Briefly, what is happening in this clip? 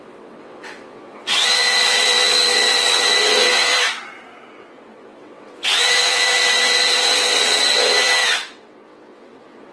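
Cordless drill boring pilot holes into 2x6 wood boards.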